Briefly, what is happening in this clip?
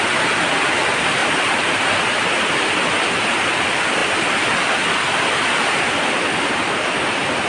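Steady rushing of a waterfall, an even hiss of falling water that neither rises nor falls.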